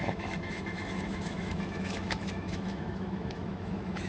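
Trading cards being handled, faint rustling and a few light clicks as the stack is gripped and shifted, over a steady low hum.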